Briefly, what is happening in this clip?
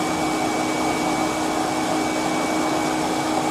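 Stand mixer running steadily at a constant speed, its whisk beating cake batter, with an even motor whir.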